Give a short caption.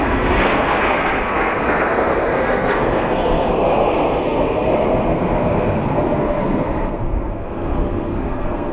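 The two GEnx-1B turbofans of a Boeing 787-9 taxiing past at low power.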